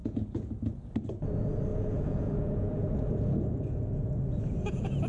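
Close clicks and rustles of hands handling fishing line and a jig. About one and a half seconds in, these give way suddenly to a loud, steady low rumble with a steady hum.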